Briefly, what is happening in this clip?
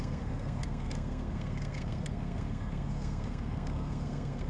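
Boat motor running steadily while trolling, with wind noise on the microphone.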